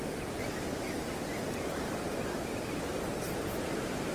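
Steady rush of ocean surf breaking and washing up the beach, with wind on the microphone.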